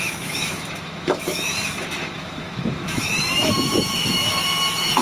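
Fishing boat's machinery running with a steady low hum, a few sharp knocks, and a high steady whine that sets in about three seconds in.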